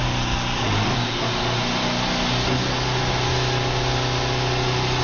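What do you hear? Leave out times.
Drag-racing pickup truck doing a burnout: the engine revs up and is held steady at high revs with the rear tyres spinning.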